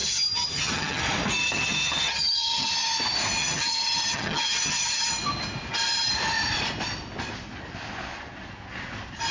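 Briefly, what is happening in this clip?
Loaded quarry hopper wagons of a freight train rolling past close by, their wheels squealing on several high tones over a clatter from the track.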